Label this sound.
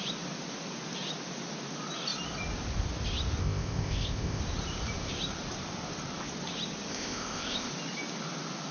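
bird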